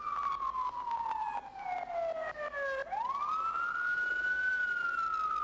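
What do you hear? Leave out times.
Police car siren in a slow wail, each cycle sweeping quickly up, holding briefly.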